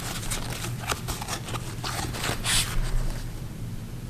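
Crinkling and rustling of thin white packing wrap being pulled open off a pistol slide, a run of quick irregular crackles that stops about three seconds in.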